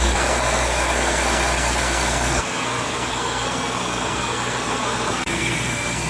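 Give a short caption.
Ridgid 15-litre, 1080 W wet/dry shop vacuum running steadily, sucking up flood water from the floor.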